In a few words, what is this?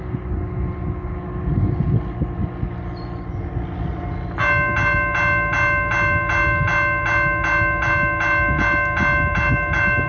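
crossing bell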